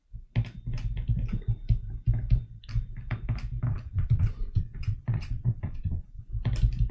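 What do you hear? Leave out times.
Stylus tapping and scratching on a tablet screen during handwriting.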